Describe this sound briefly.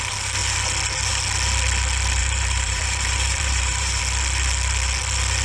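Small go-kart engine idling steadily, with no revving.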